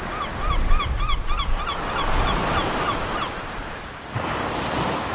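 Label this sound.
gull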